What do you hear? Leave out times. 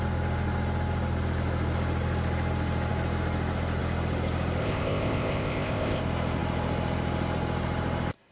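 A mist sprayer's engine runs steadily as the sprayer blows a dense cloud of spray.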